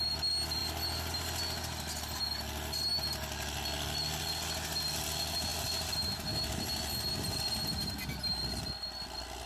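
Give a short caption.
Crawler bulldozer's diesel engine running hard while it works the earth, with a thin steady high squeal from the running gear.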